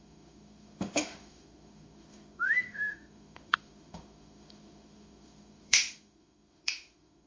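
White cockatoo pecking at bread on a plastic plate, its beak making sharp clicks a second or two apart. About two and a half seconds in there is one short whistle that rises and then holds.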